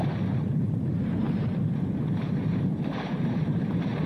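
Wind and rushing sea water aboard a yacht sailing in open water: a steady low rumble with a hiss of spray that swells and eases.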